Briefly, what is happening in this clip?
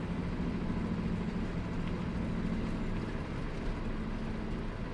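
Kenworth road train's heavy diesel engine running at a steady cruise, a constant low drone heard from inside the cab, with tyre and road noise under it.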